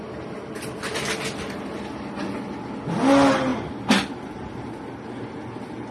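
Steady low hum of a cake display refrigerator. A rustle comes about half a second in, then a short rubbing noise with a tone that rises and falls, and a sharp knock just after it.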